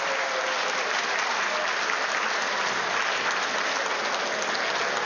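Audience applauding, a steady patter of many hands clapping, with a few voices mixed in.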